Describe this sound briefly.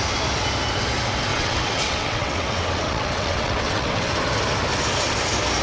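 Airbus A320 jet engines at taxi power as the airliner rolls slowly and turns: a steady rumble and hiss.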